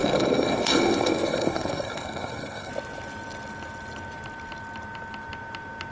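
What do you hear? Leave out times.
Electric kettle heating water to the boil, its boiling noise building steadily.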